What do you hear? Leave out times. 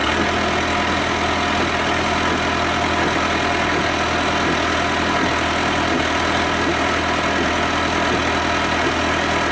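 Kubota B7800 compact tractor's diesel engine running steadily while powering a three-point-hitch, PTO-driven post hole auger digging into the ground.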